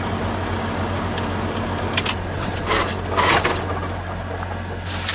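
Semi truck's diesel engine idling, a steady low hum heard inside the cab, with a few short hissing noises partway through.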